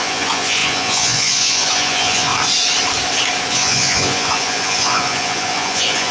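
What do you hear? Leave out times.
Automatic tea packaging machine running.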